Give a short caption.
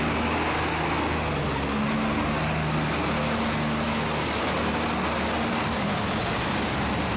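Diesel engines of riverboats and a sand barge running steadily as they pass close by, several engine tones at different pitches overlapping, over the rush of churning water from their wakes and the current through the sluice gate.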